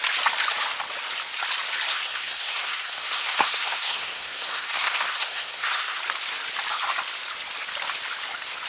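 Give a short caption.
Small sea waves washing and splashing against shoreline rocks, a steady hissing surf.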